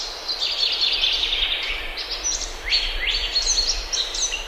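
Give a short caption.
Small birds chirping and singing without a break, many short, quick calls overlapping from several birds at once.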